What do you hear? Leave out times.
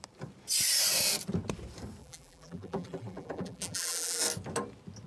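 Hand tools working on plumbing fittings: about a dozen short, hissy mechanical bursts at uneven intervals, with quieter handling clatter between them.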